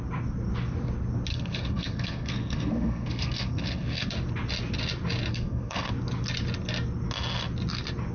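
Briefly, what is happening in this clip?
Small metal parts clinking and tapping in quick, irregular clicks as suspension parts are handled, with three louder metallic knocks.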